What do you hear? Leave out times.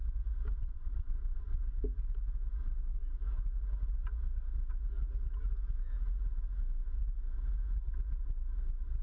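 Sportfishing boat under way, its engines running steadily with a heavy low rumble and water rushing past the hull.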